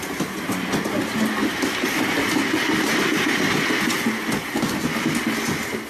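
Cat exercise wheel spinning under a running Maine Coon: a rolling rumble with rapid clattering from the wheel on its base rollers. It grows louder over the first few seconds, then fades away about six seconds in.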